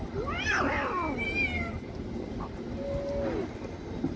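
Several stray cats meowing, their cries overlapping in the first second or two, then a single drawn-out lower meow about three seconds in, over a steady low background rumble.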